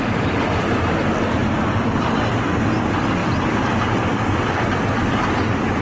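Low steady rumble of an Ohmi Railway electric train approaching along the track while it is still some way off.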